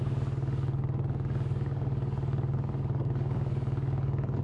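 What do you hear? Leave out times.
Longtail boat engine running steadily at speed: a loud, even low hum with no change in pitch.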